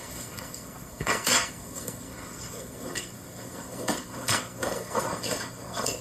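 Knocks and light clatters of a small plastic tube on a hardwood floor as a kitten bats, bites and kicks it. The sharpest knock comes about a second in, with a few lighter taps later, over a faint steady hum.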